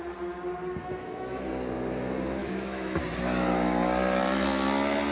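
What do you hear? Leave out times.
Race motorcycle engines at high revs passing at racing speed.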